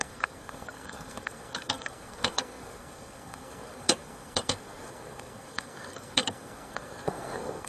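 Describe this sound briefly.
Irregular sharp clicks and light taps, a dozen or so spread out, as a metal spoon lure and its hook are worked free from a pike's jaw by hand.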